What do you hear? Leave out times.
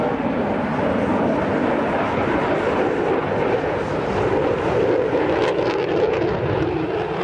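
Loud, continuous jet noise from an F-16 Fighting Falcon flying demonstration manoeuvres overhead. The rushing sound swells and eases, and its tone slides down and back up as the jet moves across the sky.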